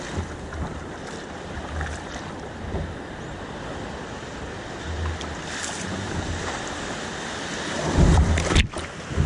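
Ocean surf washing steadily, with wind buffeting the microphone; the buffeting grows heavier about three-quarters of the way through.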